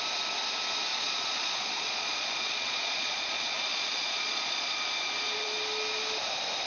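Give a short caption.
F-35A Lightning II fighter running on the ground: a loud, steady jet whine made of several high tones over a rushing noise.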